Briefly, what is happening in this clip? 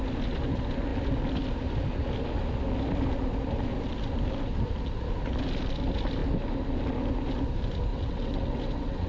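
Motorcycle engine running steadily under way, with wind rushing over the microphone.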